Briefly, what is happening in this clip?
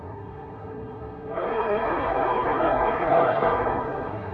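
Norfolk Southern GE Dash 9-44CW freight locomotive sounding a Nathan K5LA horn for a grade crossing: a long blast, a short one and another long one.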